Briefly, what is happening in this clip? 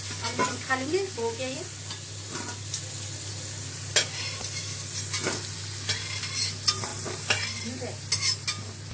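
Potato wedges frying in hot oil in a metal kadhai, a steady sizzle, with a metal spatula clicking and scraping against the pan now and then as they are turned. A steady low hum runs underneath.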